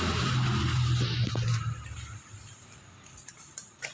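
A motor vehicle passing on the street: a low engine hum with road hiss, fading away about halfway through, with a sharp click near the middle.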